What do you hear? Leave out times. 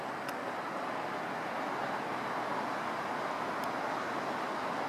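Steady, even roar of road traffic, with a few faint high ticks.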